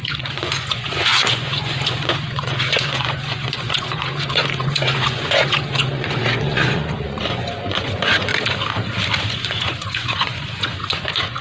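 Metal spoons and forks tossing a wet shredded salad in a plastic basin: irregular clinks and scrapes of metal on plastic with wet squelching, over a low steady hum that fades about halfway through.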